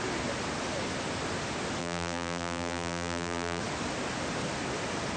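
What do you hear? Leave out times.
Steady, unbroken rush of falling water from Hirayu Falls, a tall plunge waterfall, mixed with the rocky stream below it.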